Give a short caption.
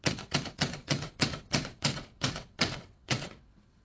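Remington Noiseless Model 7 portable typewriter being typed on in capitals.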